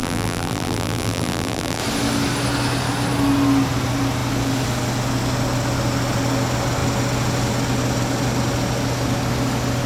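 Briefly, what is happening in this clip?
Motorcycle engine idling steadily, a low even hum.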